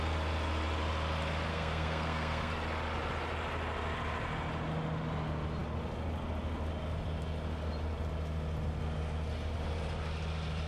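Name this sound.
tractor engine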